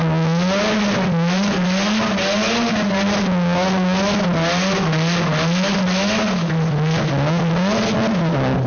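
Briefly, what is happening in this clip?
A car engine revved hard while doing donuts on a wet road, its pitch swinging up and down over and over.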